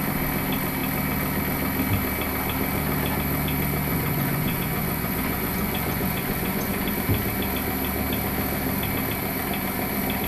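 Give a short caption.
A machine tool's electric motor runs with a steady hum.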